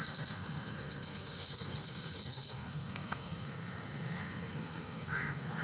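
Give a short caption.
Insect chorus.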